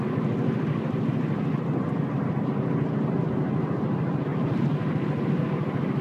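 Subaru Impreza hatchback at highway speed, heard from inside the cabin: steady road and tyre noise with a low whirring hum. The whirring sounds more like a tire than a bearing, and it is not excessively noisy.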